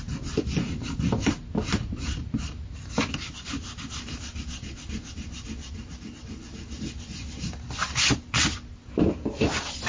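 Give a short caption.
An eraser rubbing pencil lines off watercolour paper in quick back-and-forth strokes.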